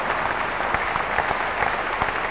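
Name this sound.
audience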